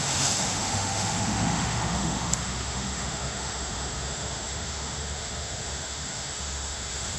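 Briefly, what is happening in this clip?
Steady outdoor background noise: a low rumble with a constant high-pitched whine above it, and a couple of faint clicks.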